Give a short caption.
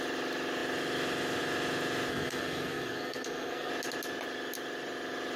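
Wood fire burning in a cut-open steel drum.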